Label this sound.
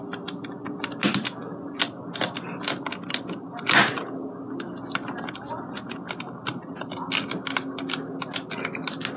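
LEGO bricks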